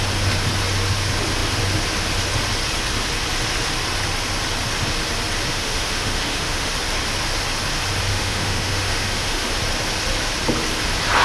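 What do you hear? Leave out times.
Steady rushing noise with a low hum underneath.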